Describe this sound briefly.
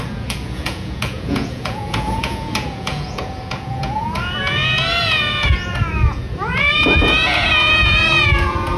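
Two domestic cats in a fighting standoff, one yowling.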